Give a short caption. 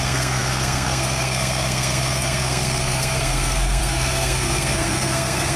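Heavy diesel road-paving machinery running steadily: an asphalt paver and tipper truck at work, with a heavier low rumble building through the later part.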